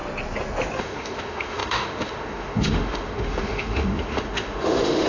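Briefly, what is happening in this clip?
Close-miked eating sounds of a man eating offal stew with ramen.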